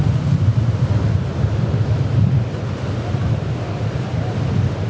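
Rough surf breaking and washing over a rock jetty, with wind buffeting the microphone in a heavy low rumble.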